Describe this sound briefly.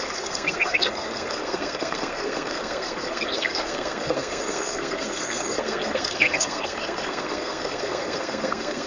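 Outdoor ambience of a stream running steadily, with scattered short bird chirps and a steady high-pitched trill over it.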